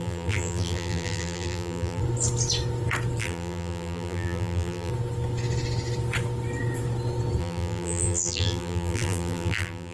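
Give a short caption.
Small birds chirping now and then, short calls that sweep downward in pitch, over a steady low hum and scattered sharp clicks.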